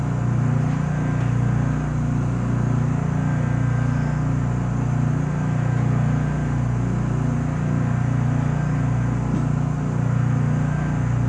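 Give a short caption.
Steady low machine hum from an SST 2200 vacuum furnace holding its chamber under vacuum with the heater off, the vacuum pump and cooling equipment running without change.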